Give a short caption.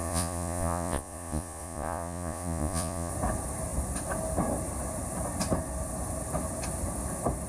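Railway carriages running along the line: a steady rumble of wheels on track.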